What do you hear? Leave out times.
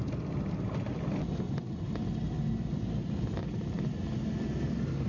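A road vehicle travelling at a steady pace: a constant low rumble of engine and road noise with a faint steady hum.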